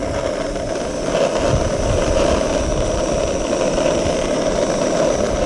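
Handheld gas blowtorch running with a steady, even hiss as it sears slices of raw queenfish.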